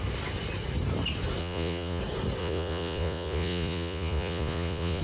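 A freight train's empty container flat wagons rolling past, a steady rumble and clatter of steel wheels on the rails.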